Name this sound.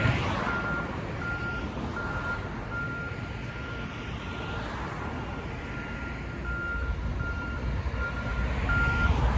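reversing alarm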